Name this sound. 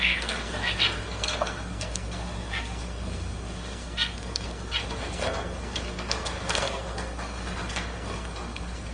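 finch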